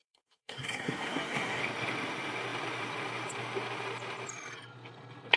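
Drill press driving a 2½-inch hole saw into a wooden block: a steady whir of the machine with the rasp of the saw cutting, starting about half a second in and stopping about a second before the end. A single sharp click follows near the end.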